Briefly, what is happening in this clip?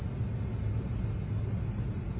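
Steady low rumble of an airliner's cabin noise in flight: engine and airflow noise heard from inside the cabin at a window seat.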